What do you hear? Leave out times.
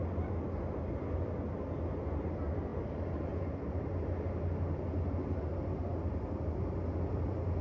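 Metro-Cammell M-Train subway car running through a tunnel, heard from inside the car: a steady, loud low rumble of wheels and running gear on the rails, growing gradually louder.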